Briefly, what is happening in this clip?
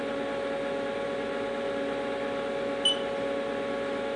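Haas CNC mill control keypad beeping.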